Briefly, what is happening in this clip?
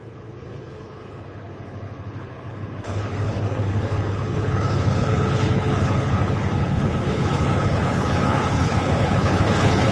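HO-scale model freight train running past on the layout.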